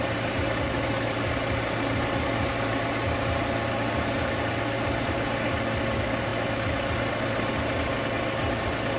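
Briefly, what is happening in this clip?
A Shibaura SD 2200 tractor's engine runs steadily at an even speed. It is working under load, driving a ditching attachment that cuts a water channel through a flooded rice paddy.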